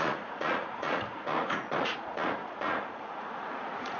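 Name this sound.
hammer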